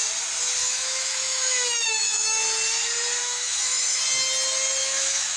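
An electric power tool's motor running with a steady whine that sags and recovers slowly in pitch, over a hiss, in the manner of a motor under a changing load.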